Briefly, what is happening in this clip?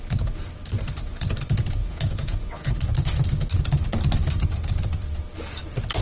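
Typing on a computer keyboard: a steady run of irregular keystrokes.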